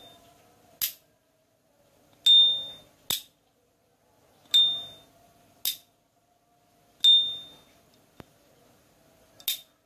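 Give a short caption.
S.T. Dupont lighter lid being flipped open and snapped shut over and over.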